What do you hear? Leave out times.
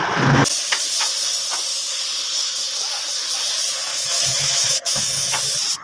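Compressed-air paint spray gun spraying.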